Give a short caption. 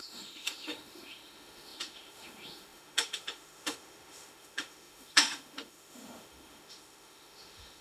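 Dried broad beans pouring from a wicker basket onto a cloth and being stirred by hand, giving scattered rattles and clicks, with small birds chirping faintly now and then.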